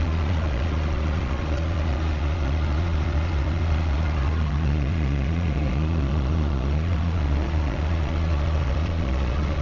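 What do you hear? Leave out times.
UTB 445 tractor's diesel engine running steadily, heard from inside the cab.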